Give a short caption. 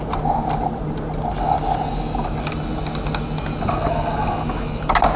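Small battery motor and plastic gears of a Hess toy front-end loader running as it drives itself along, with rapid clicking.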